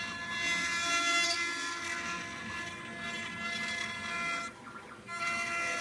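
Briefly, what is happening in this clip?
CNC router spindle running with a steady high whine while its bit carves a relief into a wooden board.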